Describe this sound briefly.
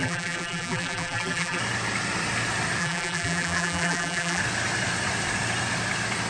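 Engine of a 1959 Chevrolet pickup running with its air cleaner off, alive after sitting for almost three years.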